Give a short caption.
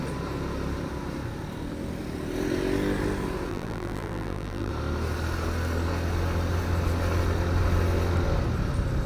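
Motor scooter engine running while riding along a street, with road and wind noise.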